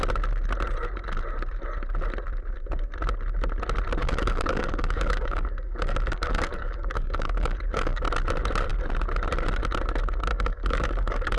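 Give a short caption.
Bicycle riding over a bumpy leaf-covered dirt trail, picked up by a bike-mounted action camera: a loud, steady rush of wind and vibration with many rattling knocks from the bumps.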